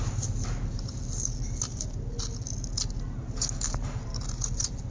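A metal spoon scraping and gouging the flesh out of the middle of a raw peeled potato: irregular soft scratches and small crunchy clicks.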